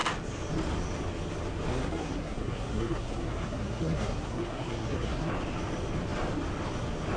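Running noise inside the cab of an EP1 electric locomotive moving at speed: a steady, dense rumble with a few sharp clicks from the wheels and running gear.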